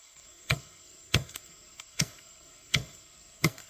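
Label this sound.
chopping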